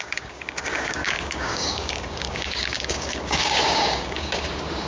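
Scattered clicks and a crackling rustle of a new gas-charged trunk lift support strut being taken out and handled, louder for a moment about three and a half seconds in, over a steady low hum.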